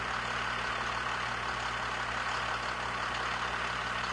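5.9L Cummins diesel engine idling steadily while an injector fuel line fitting is cracked open to purge air from the fuel system after an injection pump replacement.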